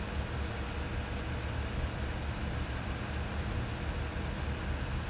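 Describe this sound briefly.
Toyota Tundra's 5.7-litre i-Force V8 idling steadily.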